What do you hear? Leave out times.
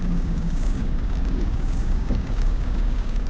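Car cabin sound while driving on an expressway in heavy monsoon rain.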